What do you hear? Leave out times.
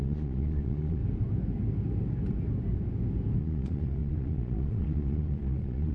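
Steady low roar of a Boeing 737's jet engines and rushing air, heard from inside the passenger cabin during descent.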